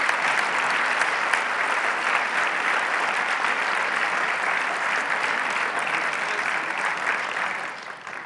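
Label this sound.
applause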